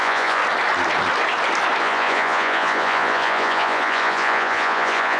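Large audience applauding: many hands clapping at once in a dense, steady wash.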